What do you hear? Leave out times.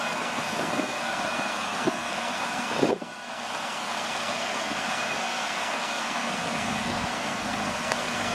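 Goodman air-conditioning condenser running steadily, its compressor and condenser fan under way while R-22 refrigerant is charged into the system as vapor.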